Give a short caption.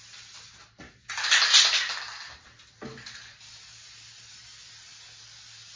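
Aerosol can of Helmsman Spar Urethane spraying clear coat in several short bursts.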